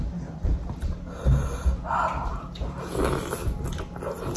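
A person eating a steamed momo dumpling close to the microphone: chewing with noisy breaths and sniffs. Two breathy huffs come about two and three seconds in, the sort of hard breathing that hot, spicy achar brings on.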